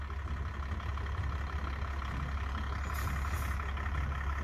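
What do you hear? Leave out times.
A heavy 4x4 camper truck's engine running under load as it crawls over rough ground.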